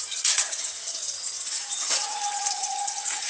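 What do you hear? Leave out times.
Chicken sausages frying in oil in a pan over a wood fire: a steady sizzle.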